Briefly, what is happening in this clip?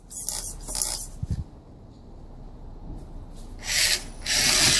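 Radio-controlled toy monster truck driving in short bursts across wooden deck boards.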